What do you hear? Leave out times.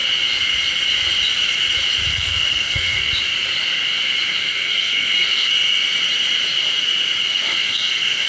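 Forest ambience of a steady, high-pitched insect chorus that holds one even drone throughout.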